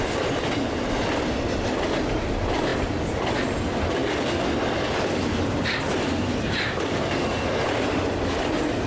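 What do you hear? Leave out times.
Double-stack intermodal container train passing at speed: a loud, steady rumble of the well cars' steel wheels on the rails, with a running clickety-clack of clicks over the rail joints.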